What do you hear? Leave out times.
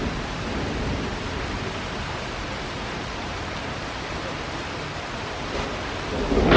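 Thunderstorm: steady rain hiss.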